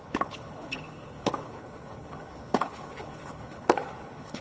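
Tennis ball hit back and forth with rackets in a rally opened by a serve: four sharp strikes about a second apart, with fainter ball bounces between.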